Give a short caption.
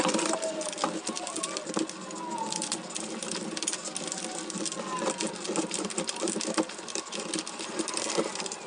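Hand tools clicking and rattling against the plastic and metal fittings of a car's headlamp assembly during removal.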